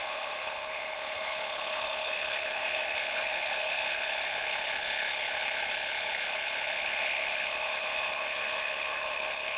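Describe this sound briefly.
Portable electric tyre air pump running steadily as it inflates a car tyre through a hose on the valve stem: a continuous motor hum with a steady whine.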